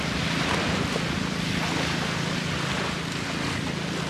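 Steady sea ambience: gentle surf washing on the shore with wind on the microphone, an even hiss with a low rumble underneath.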